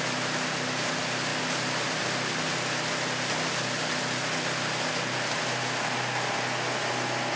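Motorboat engine running at a steady hum under the continuous rush of churning wake water and spray.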